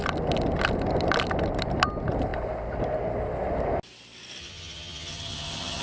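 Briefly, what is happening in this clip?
Ford Ranger 2.2 TDCi four-cylinder turbodiesel revving up and down as the pickup slides around on grass.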